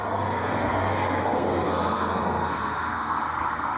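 Steady rushing noise with a low hum underneath, like passing road traffic, easing slightly toward the end.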